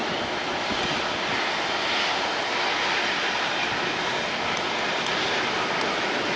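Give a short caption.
Twin CFM56-3 turbofan jet engines of a Boeing 737-300 at climb-out thrust just after takeoff, heard from the ground as a steady, even jet noise that neither rises nor falls.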